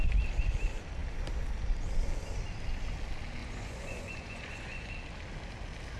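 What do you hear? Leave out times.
Shallow creek water swirling around a wading angler's hand and legs as he lets a fish go.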